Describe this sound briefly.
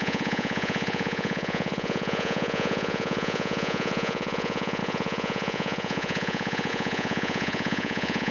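Wheel Horse garden tractor's engine running steadily as the tractor is driven along.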